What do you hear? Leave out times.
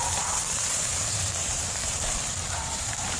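Skewered chicken pieces sizzling faintly over a charcoal grill, a steady hiss with a few small crackles scattered through it.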